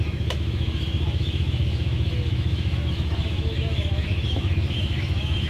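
A steady low engine hum with a constant high hiss behind it, and a single sharp click about half a second in.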